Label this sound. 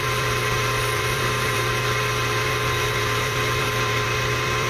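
lathe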